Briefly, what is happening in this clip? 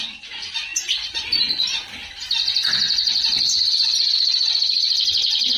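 Small caged finches, canaries and goldfinches, chirping.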